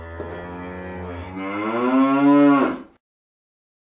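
A cow mooing: one long moo of about three seconds that rises in pitch and grows louder in its second half, then breaks off.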